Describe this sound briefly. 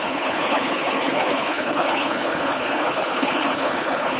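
Handheld gas torch flame burning with a steady rush as it is played over a ceramic melting dish, heating the dish evenly toward red heat before it is fluxed with borax.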